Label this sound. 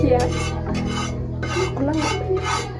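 spoon stirring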